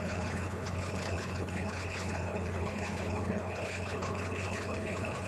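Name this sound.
diesel engine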